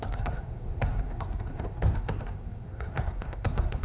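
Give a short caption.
Computer keyboard typing: faint, irregular key clicks with a few sharper keystrokes scattered through.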